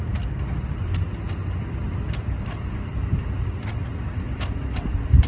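Light metallic clicks and clinks of hand tools at irregular spacing while the last spark plug is being changed, over a steady low rumble, with a heavier thump near the end.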